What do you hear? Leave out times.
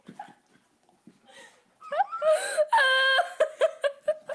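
A young girl laughing and giggling in bursts.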